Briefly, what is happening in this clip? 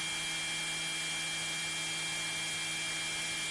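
Radio-controlled scale model helicopter in flight, heard from inside its fuselage: the motor and rotor drive give a loud, steady whine with several high fixed tones over an even noise of rotor wash and air.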